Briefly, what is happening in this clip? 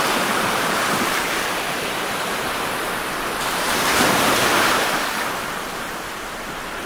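Ocean surf.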